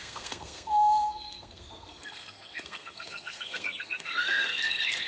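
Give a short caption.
Squeaky chirps and peeps of a baby owl chick: a quick falling chirp, a short held peep.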